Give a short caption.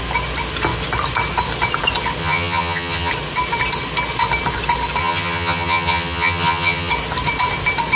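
Wire whisk beating tomato paste into beef broth in a glass bowl: rapid, uneven clicking and tapping of the metal wires against the glass.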